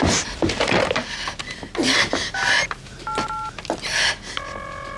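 Touch-tone telephone being dialled: two short key beeps a little after halfway, then a longer steady tone near the end as the call goes through. Before the beeps comes a person's breathing.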